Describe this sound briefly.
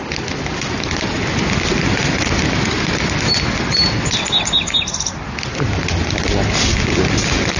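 Wood campfire burning.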